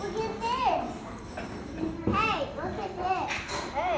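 Children's voices in the background: high-pitched talking and exclamations that rise and fall, loudest about a second in and again around two and a half seconds.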